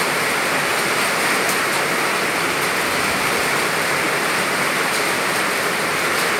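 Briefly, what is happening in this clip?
Heavy rain falling steadily: a dense, even hiss of a downpour with no breaks.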